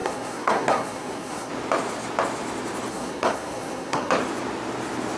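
Handwriting on a writing board: a string of short, irregular taps and scratches from the individual pen strokes.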